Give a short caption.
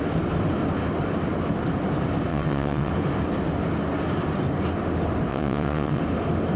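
Ezh3 (81-710) metro car running through a tunnel, heard from inside the car: a loud, steady rumble of wheels and running gear on the rails.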